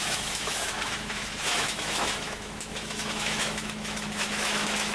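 Newspaper rustling in several irregular swishes as it is picked up and handled, over a steady low hum.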